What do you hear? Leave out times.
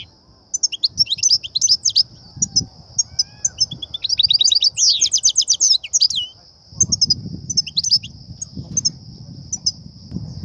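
European goldfinches singing.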